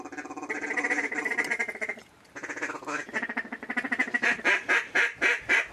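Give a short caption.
Ducks quacking: long runs of rapid, evenly repeated quacks, broken by a few short pauses.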